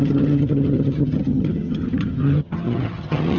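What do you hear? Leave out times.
Rally cars on a gravel stage, one after another (Škoda Fabia and Citroën DS3 rally cars): engines revving hard, their pitch climbing and dropping with each gear change and lift through the corners, with gravel sprayed by the tyres.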